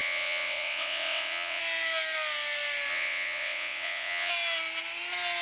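Dremel-type rotary tool running with a polishing bit pressed against the painted spokes of a motorcycle wheel: a steady high motor whine whose pitch sags and recovers as the bit is pressed and eased, over a rubbing hiss.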